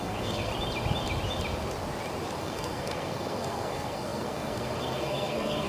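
American Quarter Horse mare loping on a sand arena, her hoofbeats soft and muffled in the footing over a steady outdoor hiss. A bird sings a short, repeated chirping phrase twice, once near the start and once near the end.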